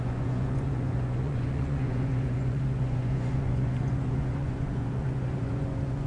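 Steady low electric hum of a boat's bow-mounted trolling motor running, even in pitch and level throughout.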